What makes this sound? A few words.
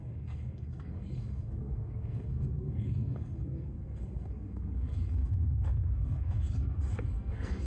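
wind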